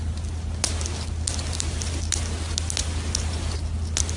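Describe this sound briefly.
Chipmunk nibbling and crunching a piece of food held in its paws.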